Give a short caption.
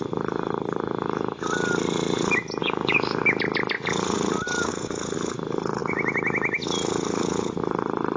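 A cat purring steadily.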